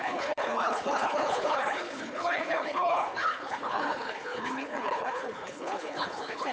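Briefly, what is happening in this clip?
Voices of players and spectators at a small-sided football game, chattering and calling out over one another.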